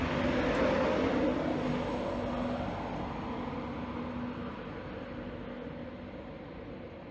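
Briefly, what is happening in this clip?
Class 91-hauled LNER train of Mark 4 coaches running past a station platform.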